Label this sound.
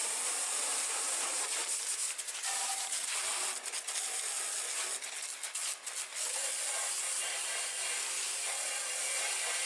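pressure washer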